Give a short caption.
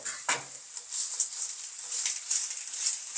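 Snails being stir-fried in a pan.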